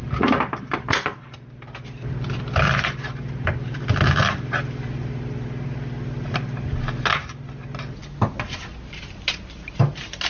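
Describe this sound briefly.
Clicks and knocks of plastic containers and packaging being handled in a kitchen.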